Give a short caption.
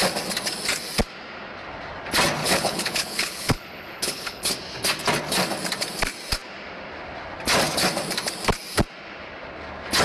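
NC punching machine with an automatic sheet feeder punching holes in metal sheet.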